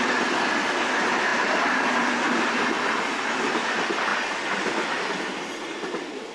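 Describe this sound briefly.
SBB Re 460 electric locomotive and its EW IV coaches passing close by, climbing the grade, with a dense rumble of wheels on rail and a rhythmic wheel clatter.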